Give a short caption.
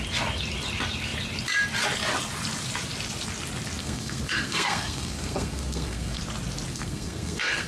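Eggs sizzling in oil on a steel plow disc. A metal spatula scrapes and clicks against the disc several times as the eggs are stirred and broken up.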